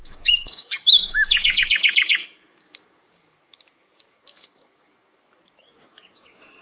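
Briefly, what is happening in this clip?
Common chaffinch singing: two songs, each a quick run of repeated notes ending in a short flourish.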